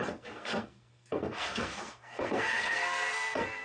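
Hand plane shaving wood in a series of short strokes, then a longer stroke that carries a high, steady ringing tone.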